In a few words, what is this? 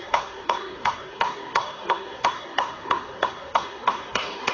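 hammer on anvil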